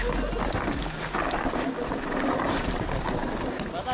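Mountain bike rolling over a rough dirt trail: tyre noise on dirt and stones, with the bike's chain and parts rattling in a quick run of short knocks and clicks over the bumps.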